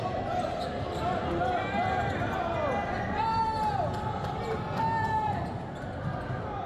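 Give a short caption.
Live basketball play in a large gym: the ball dribbling on the court floor and sneakers squeaking in short chirps, over players' and spectators' voices, all echoing in the hall.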